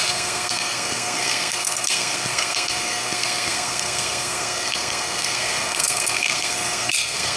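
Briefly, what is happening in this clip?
Screwdriver driving the float-bowl screws into a small aluminium motorcycle carburetor: scattered light metallic clicks and ticks as the tip seats and turns in the screw heads.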